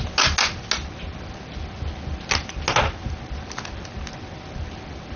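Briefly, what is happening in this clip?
Sharp plastic clacks of a small tape dispenser being handled and set down on a wooden table.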